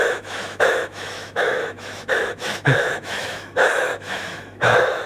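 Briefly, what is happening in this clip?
A person panting hard after running.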